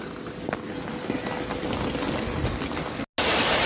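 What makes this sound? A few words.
floodwater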